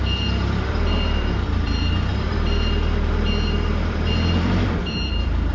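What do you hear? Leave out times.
A truck engine running steadily.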